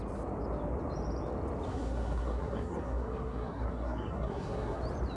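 Wind buffeting the phone's microphone with a steady low rumble, while small birds chirp in many short, quick calls.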